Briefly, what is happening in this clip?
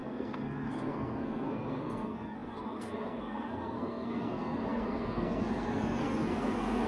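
Road traffic passing.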